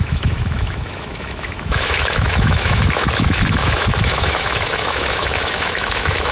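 Chicken pieces simmering in liquid in an electric skillet: a steady fine bubbling crackle that starts suddenly about one and a half seconds in. Low thumps on the microphone come over it for a couple of seconds just after it starts.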